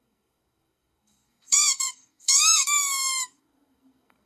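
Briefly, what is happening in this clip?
Squeaky toy squeaking, a sound meant to make a dog tilt its head.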